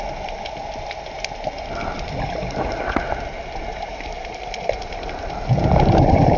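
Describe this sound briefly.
Scuba regulator breathing heard underwater.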